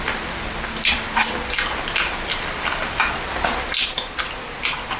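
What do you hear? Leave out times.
Close-miked wet chewing and mouth smacking of boneless chicken feet in thick spicy sauce: many sharp, wet clicks.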